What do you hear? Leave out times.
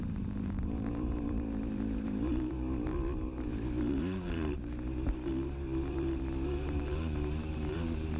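Honda dirt bike engine revving up and down repeatedly at speed.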